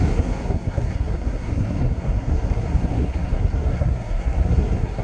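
Wind buffeting a motorcycle-mounted microphone while riding, a heavy uneven rumble, with the motorcycle's engine running steadily underneath.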